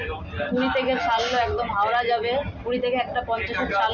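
People talking inside the cab of a moving Vande Bharat Express electric train, over the train's steady low running rumble.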